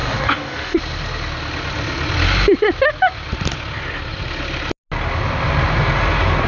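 A baby's quick run of about five short squeaky vocal sounds about two and a half seconds in, over a steady low rumble of wind on the microphone. The sound cuts out for a moment just before the end.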